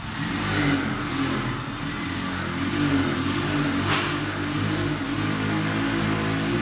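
Fuel injector cleaner machine running with a motorcycle fuel injector mounted on it. It makes a steady mechanical hum that starts suddenly and dies away near the end, with a sharp click about four seconds in.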